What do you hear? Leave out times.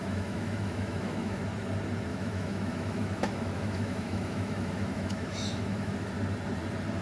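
A pot of soup boiling hard on an electric stove under a steady hum, with a dozen or so light, sharp clicks of a metal ladle and fork against the pot as it is stirred.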